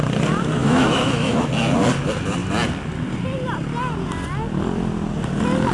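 Off-road enduro motorcycles riding along a dirt track, their engines running and revving as they pass.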